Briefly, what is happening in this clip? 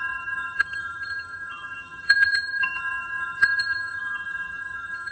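Metal tube wind chime ringing, its tubes struck by the wooden clapper in irregular clusters of strikes with long, overlapping ringing tones.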